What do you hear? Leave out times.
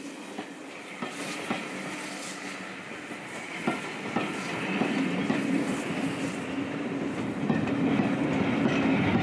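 Passenger coaches of a steam-hauled heritage train rolling slowly over a level crossing.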